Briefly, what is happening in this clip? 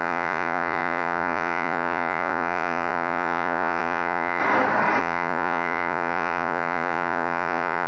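Steam-powered sawmill machinery running, its large circular head saw spinning with no log in the cut; a steady, loud, even mechanical whir and rumble.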